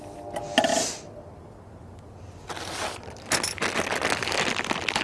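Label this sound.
plastic bag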